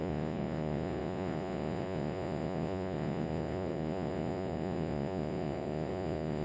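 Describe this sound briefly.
Flex-wing microlight trike's engine and pusher propeller running at a steady cruise in flight, a constant drone with a rush of wind over the open cockpit.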